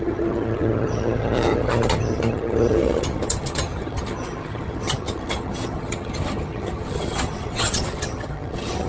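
Scattered clicks and scrapes of wire and hand tools being handled while a guy wire is anchored to pull a bonsai olive branch. A steady tone runs under the first three seconds.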